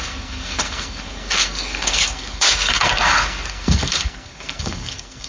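Footsteps and door handling: a cluster of sharp clicks about halfway through and a low thump a little later as a front door is opened and walked through.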